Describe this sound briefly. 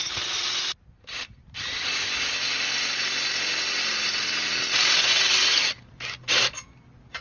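Power drill with a 3/8-inch bit boring out 1/8-inch pilot holes in a steel bracket. Clicks and clinks of metal parts being handled come first.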